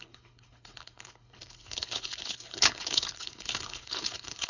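Foil wrapper of a basketball trading card pack crinkling and crackling as it is picked up and handled, faint at first and growing dense and louder after about two seconds.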